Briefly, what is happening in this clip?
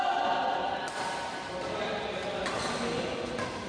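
Badminton rally in an echoing sports hall.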